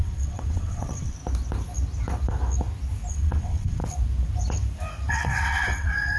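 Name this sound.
rooster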